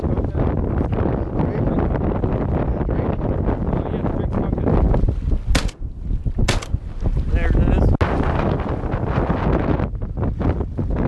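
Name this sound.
shotgun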